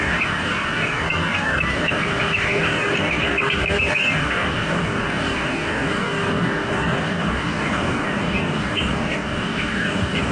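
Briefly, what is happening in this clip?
A flock of birds calling, many short rapid calls overlapping, over a low steady hum.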